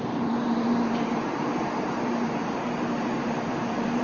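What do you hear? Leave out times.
Shinkansen bullet train pulling out of a station platform and accelerating, its running noise growing steadily louder.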